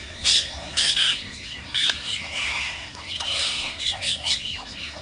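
Indian ringneck parrot calling: a string of short, high chirps and squawks at uneven intervals.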